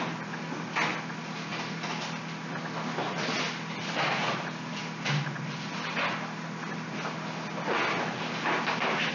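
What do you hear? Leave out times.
Irregular knocks, clicks and rustles of objects being handled and moved about in a small room.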